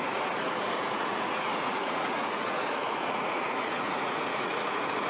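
Gas torch flame burning with a steady hiss, heating an aluminium outboard skeg for a brazing-rod repair.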